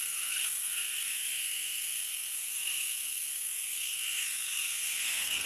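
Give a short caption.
Steady hiss of heavy rain.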